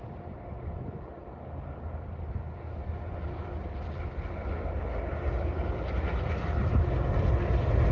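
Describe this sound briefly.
GO Transit bilevel commuter train passing on diesel power.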